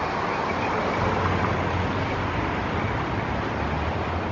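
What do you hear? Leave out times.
City street traffic: cars passing through a junction over a steady wash of road noise and engine hum.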